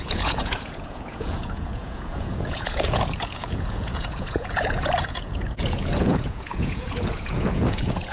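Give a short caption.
Wind rumbling on the microphone, with irregular knocks of rocks being shifted and water splashing and sloshing as a rock is turned over in a rockpool.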